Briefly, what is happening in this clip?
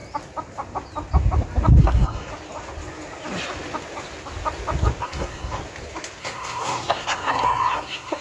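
Chickens clucking in a rapid run of short repeated notes.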